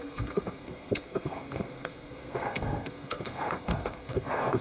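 Several light, sharp clicks at uneven intervals, with brief soft rustling, as a compression ring is worked into its groove on a VAZ 2111 piston by hand.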